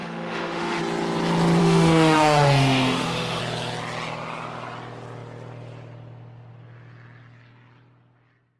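Propeller airplane flying past: its engine drone grows louder, peaks about two and a half seconds in, then drops in pitch as it passes and fades away.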